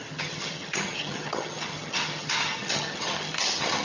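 Scattered light taps and knocks, with faint shuffling, in a wood-floored room: about five short, sharp clicks at irregular intervals, the sharpest about a second in.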